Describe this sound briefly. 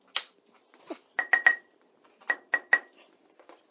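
Thick glass bong striking a hard floor again and again without breaking: sharp glassy clinks, each with a short ringing tone, some in quick runs of three.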